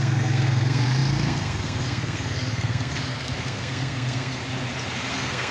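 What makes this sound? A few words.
street traffic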